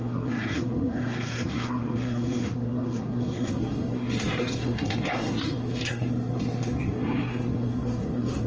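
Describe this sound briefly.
Rockwell 6S safety razor with a Gillette Permasharp blade scraping through lathered stubble in many short, crisp strokes, over a steady low hum.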